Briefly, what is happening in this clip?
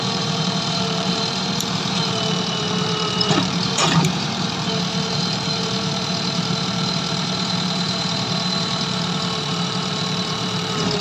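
JCB 3DX backhoe loader's diesel engine running steadily while the backhoe arm works.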